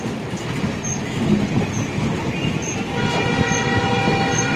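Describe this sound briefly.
Passenger train coaches rushing past on the next track, a steady rumble with wheel clatter.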